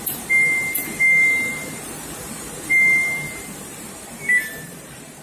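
Samsung ecobubble washing machine's control panel beeping as its program dial is turned and buttons pressed: three single high-pitched beeps, each fading out, with sharp clicks from the dial between them, then a short falling two-note beep about four and a half seconds in.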